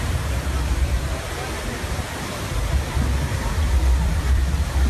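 Water from a tall waterfall pouring down rockwork and splashing below, a steady rushing noise.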